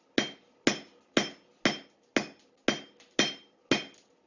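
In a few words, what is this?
hammer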